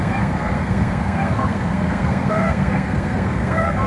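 Distant geese giving scattered short honks, two clearer ones past the middle, over a steady low rumble.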